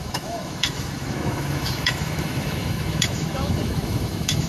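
Sharp metallic clinks from the steel scaffold frame being assembled, one about every second and a bit, each short with a brief ring.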